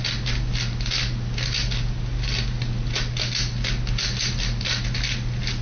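A 4x4 speedcube being turned quickly by hand: rapid, irregular plastic clicks and clacks of the layers turning, several a second.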